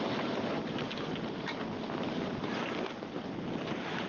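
Wind buffeting the microphone on a sailboat's deck, with water rushing along the hull and a few sharp clicks.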